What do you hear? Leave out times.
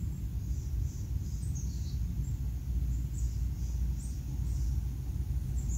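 Small birds chirping in short, high notes scattered throughout, over a steady low rumble.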